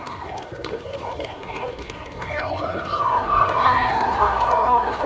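A group of children chattering, then from about halfway many high voices calling out together in long shouts that fall in pitch, getting louder toward the end.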